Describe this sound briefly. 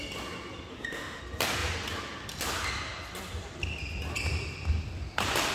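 Court shoes squeaking on a badminton court floor, short squeaks in clusters, with several sharp knocks and low footstep thuds echoing in a large hall.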